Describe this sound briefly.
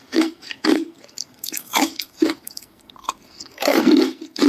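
Hard clear ice being bitten and chewed in the mouth.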